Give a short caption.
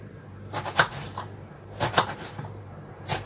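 Knife cutting an onion on a cutting board.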